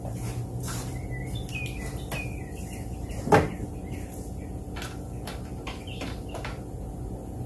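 Scattered light clicks and knocks of a hand wrench working against engine parts, one louder knock about three and a half seconds in, over a steady low hum. Faint high chirps come and go in the background.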